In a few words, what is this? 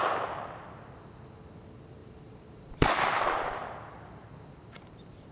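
pistol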